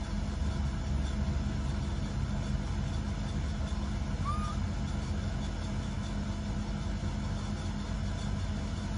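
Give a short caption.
Steady low background rumble with a faint hum.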